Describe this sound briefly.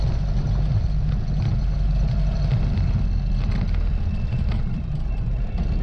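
Ural sidecar motorcycle's air-cooled flat-twin engine running steadily under way.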